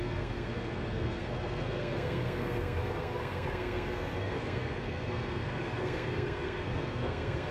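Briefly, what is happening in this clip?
Container wagons of a long freight train rolling past close by: a loud, steady rumble and rattle of wheels on rail, with a faint steady whine.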